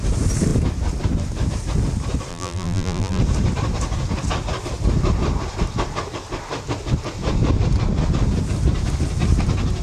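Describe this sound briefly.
Two QJ-class 2-10-2 steam locomotives working hard upgrade, double-heading a freight train: their exhaust beats chuff out fast and overlapping in an uneven rhythm over a heavy low rumble.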